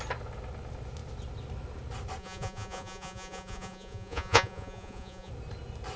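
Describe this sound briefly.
Chalk pastel sticks scratching on paper in runs of quick short strokes, with three sharp taps as sticks are put down on the table.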